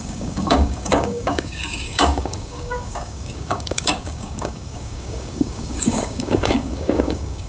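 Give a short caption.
Scattered light knocks and clicks of food preparation.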